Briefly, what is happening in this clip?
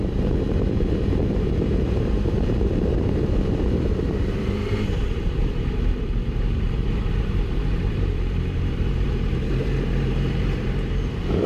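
Yamaha R6's inline-four engine heard close up from a bike-mounted camera while riding.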